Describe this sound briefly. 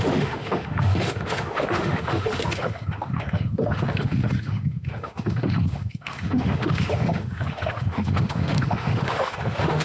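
Water slapping against the hull of a small outrigger boat, with wind buffeting the microphone in uneven gusts.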